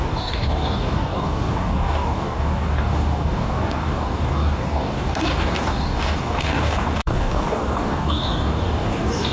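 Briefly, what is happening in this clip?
Steady wind noise on the microphone.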